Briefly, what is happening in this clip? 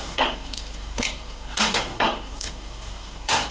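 Irregular metallic clinks and knocks of a wrench working the AN fittings of old fuel hoses loose in a bench vise, with some of the first clinks ringing.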